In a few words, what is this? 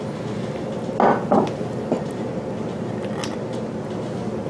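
bowls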